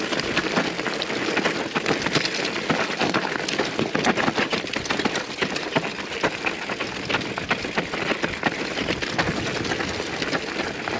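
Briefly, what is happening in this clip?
2008 Intense Tracer mountain bike ridden down a rocky trail: constant clatter and rattle of tyres over stones and chain and frame shaking.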